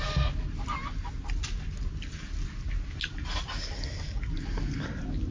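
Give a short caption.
Chickens clucking, with scattered short clicks, over a low steady rumble.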